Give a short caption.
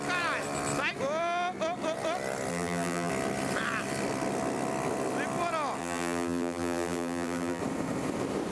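Yamaha Factor 150's single-cylinder engine running steadily at high revs near top speed, about 133 km/h, with wind rushing over the microphone.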